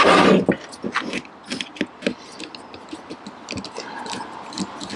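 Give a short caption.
A screwdriver with a T10 security Torx bit undoing the small screws on a car rear wiper motor's metal cover, making scattered small clicks, clinks and scrapes of metal on metal, with a few louder knocks.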